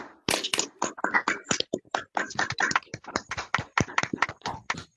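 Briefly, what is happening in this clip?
Applause from several video-call participants, heard through the call's audio: separate sharp hand claps with dead silence between them.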